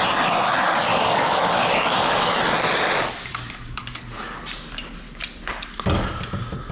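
A handheld heat gun blowing steadily over a wet resin coat, switched off about three seconds in. Then light clicks and handling noises, with one sharp knock about six seconds in.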